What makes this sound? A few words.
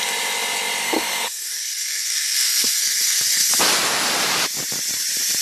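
sandblaster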